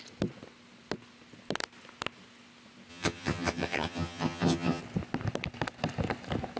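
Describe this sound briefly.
Bare feet walking on wet gravel and mud: irregular sharp clicks and crunches of grit underfoot.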